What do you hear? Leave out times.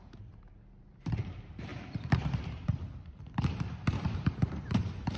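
Volleyballs being hit and bouncing on a sports-hall court.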